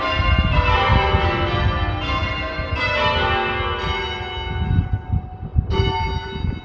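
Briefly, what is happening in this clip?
Church bells in a glass-walled bell tower ringing, one strike after another with long ringing overtones.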